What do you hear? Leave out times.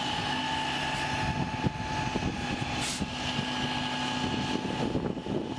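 Diesel engine of a heavy rotator tow truck running steadily during a recovery, with a steady whine over it; the lower hum drops out and comes back several times.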